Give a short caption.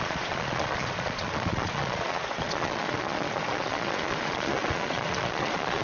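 Light rain falling, with separate drops ticking sharply on nearby surfaces.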